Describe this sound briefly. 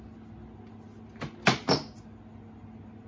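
Books, photo albums and boxes being handled and set down on a desk: a few soft rustles and knocks.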